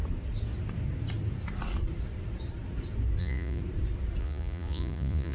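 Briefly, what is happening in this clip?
Many small birds chirping, quick high notes coming one after another, over a low rumble.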